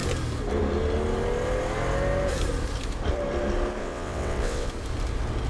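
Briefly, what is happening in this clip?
Twin-turbocharged V8 of a 1957 Chevrolet Bel Air restomod on the road, its pitch rising and falling repeatedly as it accelerates and changes gear.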